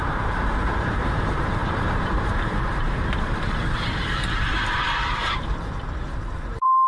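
Steady road and engine noise of a car travelling at highway speed, heard from inside the cabin through a dash cam. Near the end the sound drops out briefly to a short single-pitched beep.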